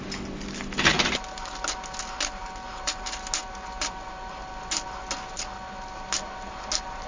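Steel bicycle spokes clicking and clinking against the hub flange and each other as they are pulled out of a rear hub one by one: short sharp metallic clicks, irregular, about one or two a second.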